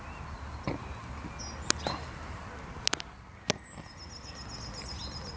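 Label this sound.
outdoor ambience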